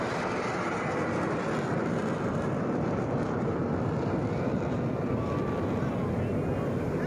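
Aircraft flying over, its engine noise loud and steady throughout, with crowd voices underneath.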